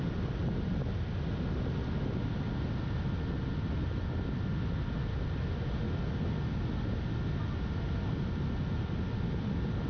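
Wind buffeting the microphone: a steady low rumble, with a few faint steady high tones above it.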